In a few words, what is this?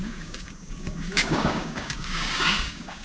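footsteps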